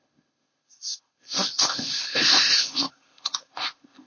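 Clicking and rustling at a computer, keyboard or mouse handled close to the microphone: a rustling burst about one and a half seconds in, then a few sharp separate clicks near the end.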